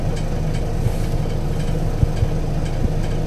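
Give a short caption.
Interior of a 2003 Scania L94UB city bus with a ZF Ecomat automatic gearbox: the engine runs steadily amid body rattles.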